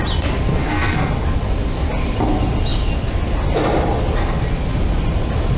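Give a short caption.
Steady low rumble of a freestall dairy barn, with four short scraping or knocking sounds.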